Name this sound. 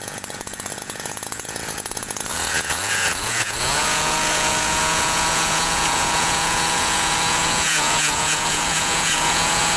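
brush cutter engine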